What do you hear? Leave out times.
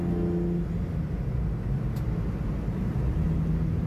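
Supercharged Mitsubishi 3000GT V6 heard from inside the cabin, pulling hard under load.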